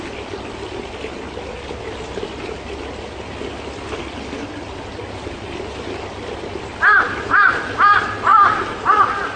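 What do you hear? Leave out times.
Small valley stream trickling steadily.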